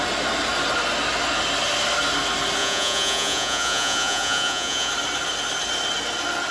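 SKIL 9-inch 120-volt bandsaw running at full speed, its blade cutting through a log nearly 3 inches thick to take off a half-inch slice: a steady whir with a faint high whine.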